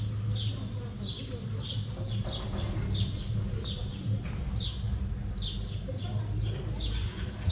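A small bird chirping over and over, short falling chirps about two a second, over a steady low hum.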